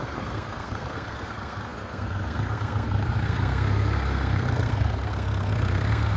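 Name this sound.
tractor engine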